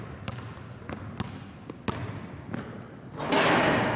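Basketball bouncing on a hardwood gym floor, about five separate bounces at uneven intervals, each with an echo from the hall. Near the end a loud rushing noise comes in and is the loudest sound.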